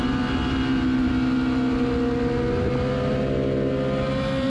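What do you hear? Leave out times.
Ducati Panigale V4S's V4 engine at track speed, heard from the bike itself, revving hard. Its pitch climbs and falls with the throttle through the corners, with a few sharp drops as the throttle is closed.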